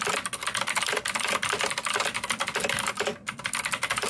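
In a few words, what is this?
mechanical keyboard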